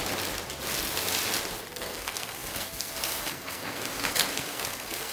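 Plastic sheeting and brown paper floor covering crinkling and rustling as they are gathered up and rolled into a bundle, a dense run of sharp crackles.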